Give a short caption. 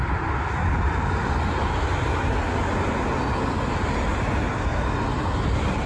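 Road traffic on a multi-lane road: a steady wash of car tyre and engine noise with a low rumble.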